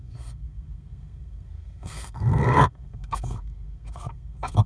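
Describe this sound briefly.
French bulldog making breathy huffs and grumbles.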